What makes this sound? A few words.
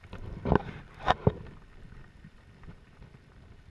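kayak knock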